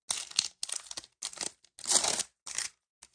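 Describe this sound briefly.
Foil wrapper of a Panini Chronicles football card pack being torn open and crinkled by hand.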